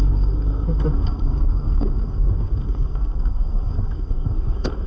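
Cabin noise of a moving car picked up by a dashcam: a steady low engine and road rumble, with a few sharp knocks about one, two and five seconds in.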